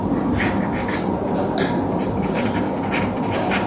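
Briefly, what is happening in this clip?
Pen writing on paper clipped to a clipboard.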